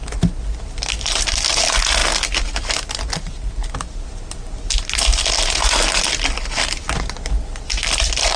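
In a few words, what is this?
card pack wrapper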